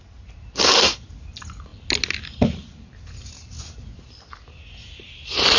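Two short, sharp breaths close to the microphone, one about a second in and one near the end, with a few small clicks and a dull knock between them.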